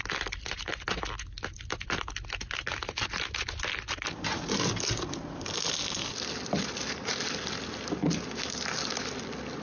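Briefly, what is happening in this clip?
Hands squeezing, tearing and pressing slime, making dense crackling, popping clicks and soft tearing sounds.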